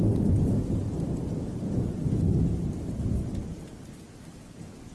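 Low rolling thunder rumbling and slowly dying away.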